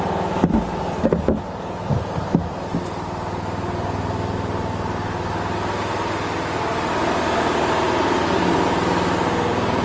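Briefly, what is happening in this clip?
An engine running steadily throughout, with scattered clunks and knocks as a heavy truck dual wheel and tire are worked off the hub and handled.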